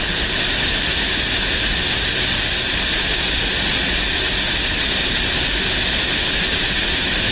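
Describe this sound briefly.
Fast mountain-stream water rushing over rocks: a steady, even hiss.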